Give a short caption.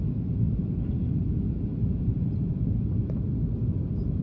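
Steady low rumble inside a jet airliner's cabin on descent toward landing: engine and airflow noise through the fuselage.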